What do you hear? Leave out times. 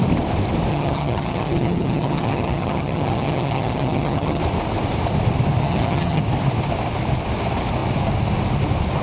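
Heavy rain falling steadily, with low rumbles of thunder rising and falling several times.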